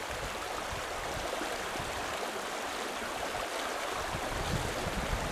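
A shallow river rushing over a gravel bed, a steady wash of running water.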